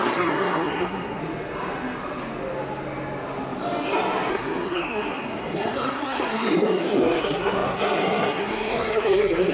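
Indistinct voices echoing in a large indoor hall, with no words clear enough to make out.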